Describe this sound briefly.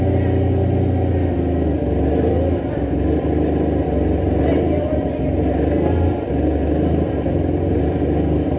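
Forklift engine running under load, its pitch slowly rising and falling as it revs while the truck is driven and the lift is worked.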